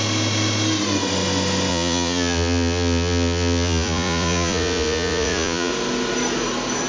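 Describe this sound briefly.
Doosan DNM-400 vertical machining center's spindle whining as it is slowed down from its 8,000 RPM maximum.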